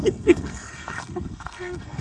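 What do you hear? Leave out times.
Footsteps crunching on a dry dirt path, with sharp clicks from steps on dry ground.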